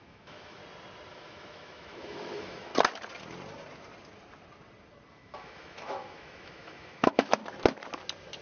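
A car tyre rolling over full plastic Coca-Cola bottles. Rising tyre noise ends in one sharp bang about three seconds in as a bottle bursts, and near the end comes a quick run of sharp cracks as another bottle is flattened.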